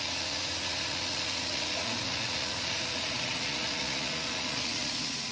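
A steady motor hum with a hiss over it, machinery running without a break, likely the tire-changing machine at work on an ATV tire.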